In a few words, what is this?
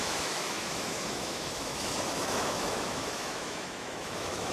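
waves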